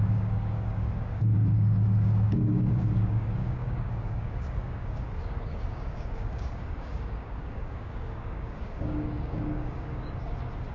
Kienlesbergstraße, Ulm, Deutschland - Kienlesberg Brücke Mallet Stick
For an upcoming sound art project i recorded the new tram bridge (Kienlesberg Brücke) with mallet & Drum sticks. Recorded with 2 Lom Audio Usi Microphones in Spaced AB recording into a Sony M10
Ulm, Germany, 9 July 2018